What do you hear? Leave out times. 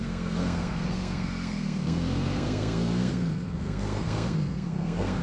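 Racing kart's engine heard from on board, revving up and dropping back over and over as the driver accelerates and lifts through a cone slalom.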